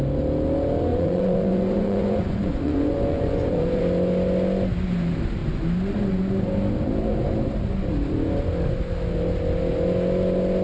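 Renault Mégane RS's turbocharged four-cylinder engine, heard from inside the cabin, driven hard on a rally stage: it revs up and drops back in pitch several times as it shifts gears or lifts, about two and a half, four and a half and ten and a half seconds in.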